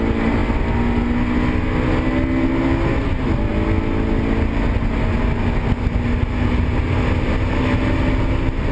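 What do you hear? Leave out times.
Honda S2000's four-cylinder engine heard from inside the cabin while being driven hard on track. The note climbs steadily through the revs and drops back sharply several times, over steady road and wind noise.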